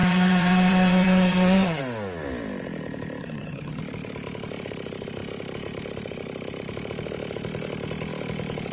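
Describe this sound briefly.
Stihl MS 382 two-stroke chainsaw with a 25-inch bar ripping lengthwise through a red meranti log at full throttle.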